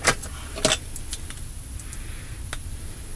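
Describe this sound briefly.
Light tapping of a mini ink pad against a clear rubber stamp while it is inked.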